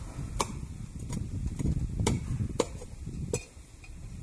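Kitchen utensils knocking sharply about five times at irregular intervals during food preparation, over a low rumbling background.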